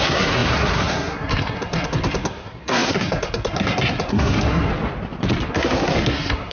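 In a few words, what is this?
gunfire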